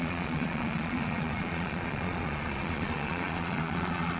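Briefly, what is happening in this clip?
Express passenger train with red LHB coaches passing at speed.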